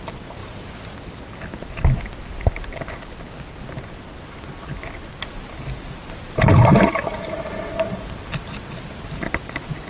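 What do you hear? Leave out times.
Underwater sound picked up by a camera moving over a seabed.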